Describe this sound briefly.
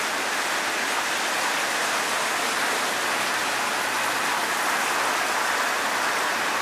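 Heavy rain pouring onto wet asphalt as a steady, dense hiss.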